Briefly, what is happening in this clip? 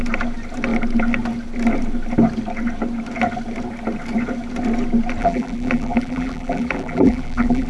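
Outrigger canoe under way.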